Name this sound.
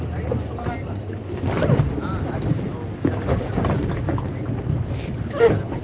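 outboard motor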